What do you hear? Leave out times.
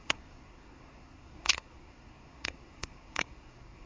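Sharp dry clicks and ticks.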